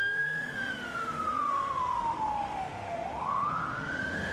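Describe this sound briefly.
Fire truck's engine running as it pulls out.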